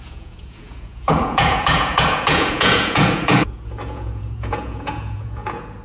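A mallet strikes the centre knock-off spinner of a spare wire wheel, about eight sharp blows in quick succession, knocking the spinner loose. Fainter knocks follow.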